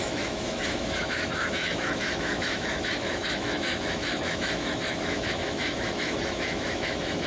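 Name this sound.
dog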